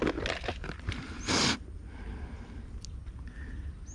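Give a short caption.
Plastic tackle box being unlatched and opened: a run of sharp clicks and scrapes from the latch and handled plastic.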